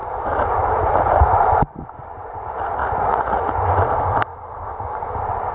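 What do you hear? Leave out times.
Water rushing and gurgling past a camera held underwater against a Prijon Marlin sea kayak's hull as the boat glides.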